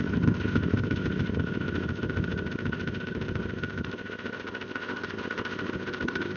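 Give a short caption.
Single-cylinder diesel engines of two-wheel walking tractors running under load, a steady rapid knocking chug as they pull loaded carts.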